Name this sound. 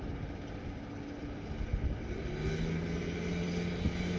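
engine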